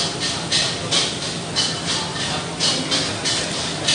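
Busy food-court background noise: a steady din broken by a run of short, sharp hisses, two or three a second.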